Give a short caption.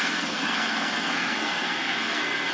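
Steady hum and noise of a distant engine.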